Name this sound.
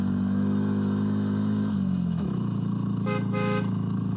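car engine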